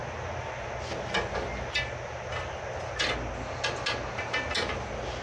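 Black metal trellis rods and connectors clicking and clinking as they are fitted together: several sharp, separate clicks with a short metallic ring, the loudest near the end.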